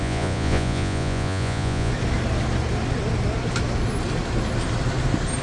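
Busy street-side ambience: a steady low rumble and hum with indistinct voices in the background.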